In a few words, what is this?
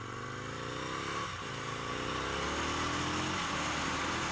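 motorcycle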